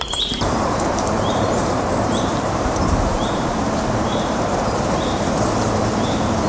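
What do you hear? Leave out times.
Songbirds singing, with short repeated chirps and a couple of brief trills.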